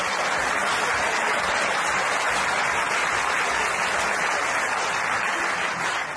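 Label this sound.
audience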